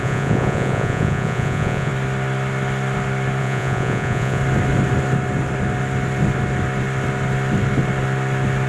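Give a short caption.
Small riverboat's motor running steadily underway, at one unchanging pitch.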